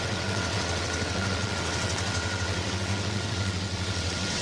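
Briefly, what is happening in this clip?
Diesel-electric locomotive's engine running, a loud steady low rumble with a slow pulse, as the train pulls out.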